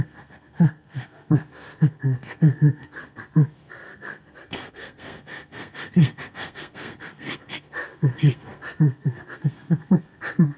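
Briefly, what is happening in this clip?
A person's rhythmic breathing sounds without words.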